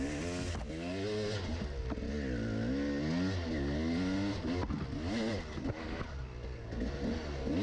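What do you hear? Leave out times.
KTM 300 two-stroke single-cylinder dirt bike engine under way, revving up and down over and over with throttle and gear changes.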